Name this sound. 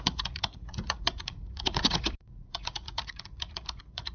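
keyboard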